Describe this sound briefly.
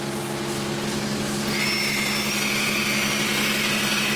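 Vacuum cleaner motor running with a steady hum.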